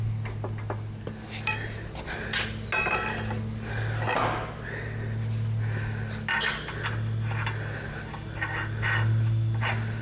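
Sharp metal clinks and knocks from steel hay-spear hardware: a wrench on the spear's retaining nut and the spears being handled in their mounts. The loudest knock comes about four seconds in, over a steady low hum.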